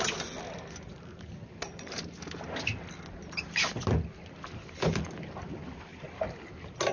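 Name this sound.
boat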